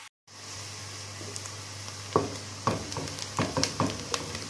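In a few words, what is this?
frying onion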